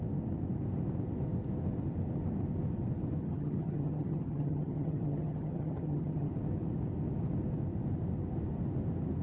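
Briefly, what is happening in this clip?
Steady cabin roar of an Airbus A321-212 in flight, its CFM56 engines and the airflow heard from inside the cabin, with a steady hum held under the roar. A couple of faint clicks come through.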